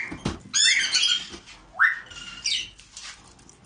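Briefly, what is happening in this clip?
Budgerigars squawking and chattering, a steady stream of short, quick high chirps and warbles in overlapping clusters.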